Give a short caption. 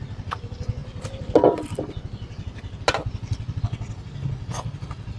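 Metal spoon scraping and knocking against aluminium woks as coconut cream is scraped from one pan into another: scattered sharp clicks and knocks.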